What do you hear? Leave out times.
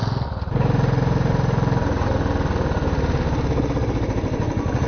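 Royal Enfield motorcycle engine running steadily while riding, heard up close from a camera on the handlebars. It gets louder.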